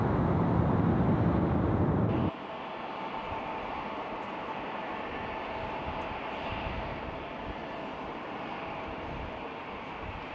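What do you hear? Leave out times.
Twin-engine jet airliner's turbofan engines at takeoff power through its takeoff roll and lift-off, a loud, steady rumble.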